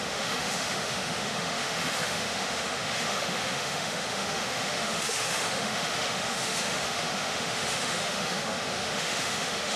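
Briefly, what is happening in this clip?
Steady rushing of water pouring through a river dam, with a few brief sharp sounds over it.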